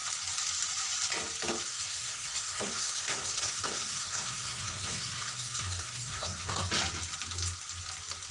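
Chicken and onions frying in oil in a non-stick wok, sizzling steadily, with a few short sharp clicks scattered through.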